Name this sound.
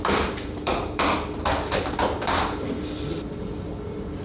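proofing rack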